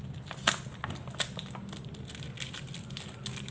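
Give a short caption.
Small plastic sachet crinkling and crackling in the fingers as it is handled and torn open, in many short, sharp clicks.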